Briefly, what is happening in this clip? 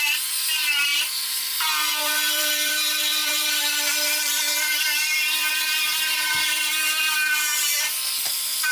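Handheld Dremel rotary tool with a sanding disc grinding the edge of a subwoofer cabinet's driver opening to enlarge it: a steady high motor whine over a gritty sanding hiss. The pitch wavers a little and dips briefly a few times as the disc is worked around the edge.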